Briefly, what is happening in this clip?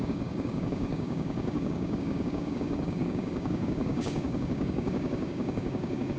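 Cummins ISL9 diesel engine of a 2010 NABI 40-foot suburban transit bus running steadily, heard from the rear seats inside the bus.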